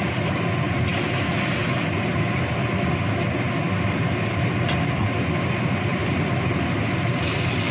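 Red chilli spice paste frying in oil in a wok, a steady sizzle, with two sharp knocks in the second half as a wooden spatula stirs the pan.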